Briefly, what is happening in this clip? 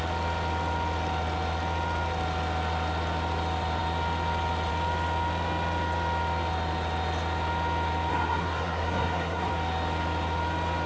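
Oliver 77 tractor's six-cylinder engine running steadily at a constant pitch under load, pulling a plow through the soil.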